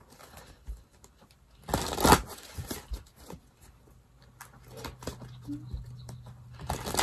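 A deck of oracle cards being shuffled by hand: soft card slides and clicks, with two short louder bursts of shuffling, about two seconds in and again near the end.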